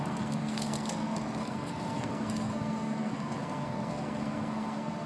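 Steady background hum: an even hiss with a constant low drone and a fainter higher steady tone, broken by a few faint clicks.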